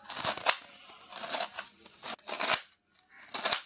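Kitchen knife slicing a cabbage wedge into thin shreds on a wooden chopping board: crisp crunching cuts in short bursts about once a second, the blade tapping the board.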